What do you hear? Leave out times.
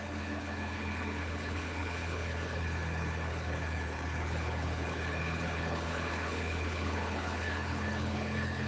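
A 1960 Hoover Convertible Model 31 upright vacuum cleaner running steadily while vacuuming: a loud, even motor hum with a thin high whine above it, swelling slightly in loudness now and then.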